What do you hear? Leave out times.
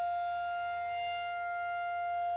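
Federal Signal 2001-SRN rotating electromechanical warning siren sounding its steady alert tone at one held pitch.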